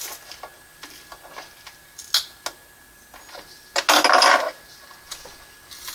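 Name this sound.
plastic cover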